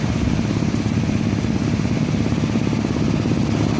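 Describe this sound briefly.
Small waves washing up on a sandy shore: a steady surf wash.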